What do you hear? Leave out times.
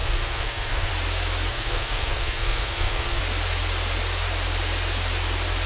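Steady, loud static hiss with a constant low hum underneath, unchanging throughout, with no distinct events.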